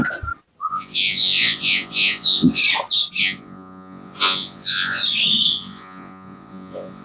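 A bird chirping faintly: a quick run of about eight short high notes, roughly three a second, then a few more calls about a second later.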